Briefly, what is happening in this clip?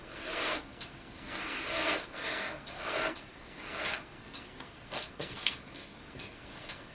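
Repeated short puffs of breath blown by mouth across wet acrylic paint on a canvas, pushing the paint out into lacing in a Dutch pour.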